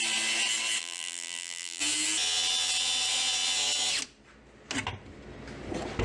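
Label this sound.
angle grinder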